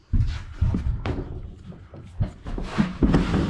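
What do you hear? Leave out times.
Irregular thumps, knocks and rubbing in a narrow enclosed trailer with plywood walls and floor: footsteps on the plywood and a handheld camera bumping and brushing against clothing and the trailer wall.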